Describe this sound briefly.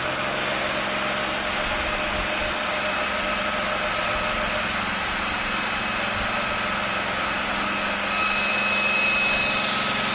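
A stone-cutting bridge saw's large circular blade cutting through a sandstone block. It makes a steady, loud hiss over a machine hum, with several steady whining tones.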